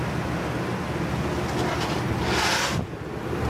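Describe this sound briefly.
Cincinnati 12 ft × 1/4 in mechanical plate shear running with a steady hum from its motor and flywheel.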